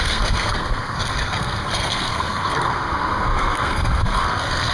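Wind rumbling on the microphone in an open aluminium john boat, with a few low bumps and faint scattered ticks as a frog lure is reeled in across weed-covered water.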